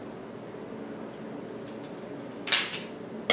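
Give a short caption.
Scissors cutting a strip of 35mm film negative.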